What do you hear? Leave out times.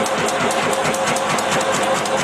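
Erco forming and flanging machine running, its ram hammering rapidly on 14-gauge sheet metal as it turns up a flange on the first pass, over a steady motor hum.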